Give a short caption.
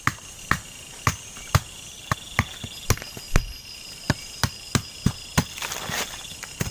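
Machete blade chopping into a green stick held against the ground.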